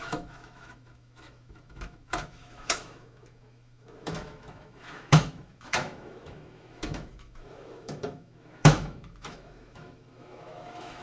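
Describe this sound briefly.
Steel tool-cart drawers sliding in and out on their metal slides: rubbing slide noise broken by repeated clicks and clunks.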